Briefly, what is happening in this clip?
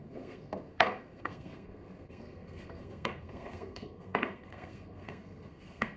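A long, thin wooden rolling pin rolling and rubbing over a sheet of baklava dough on a wooden board, with about a dozen sharp wooden knocks against the board.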